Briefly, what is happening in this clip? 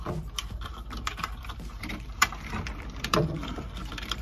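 Hands handling and pulling wiring and crimp connectors in a marine air conditioner's control box.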